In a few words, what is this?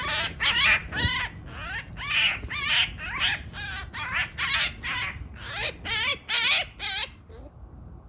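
magpie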